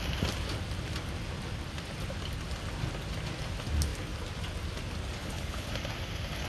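Steady rain falling, an even hiss of patter with a few faint clicks.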